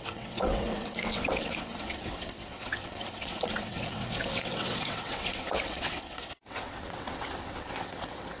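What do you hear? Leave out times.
A wooden spoon stirs collard greens in a stainless steel pot, the food frying lightly.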